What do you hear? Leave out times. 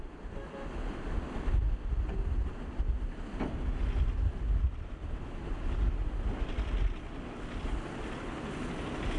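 Wind buffeting the microphone in gusts, over the steady running of heavy diesel machinery: a Shantui ME315 crawler excavator working beside a Shacman dump truck.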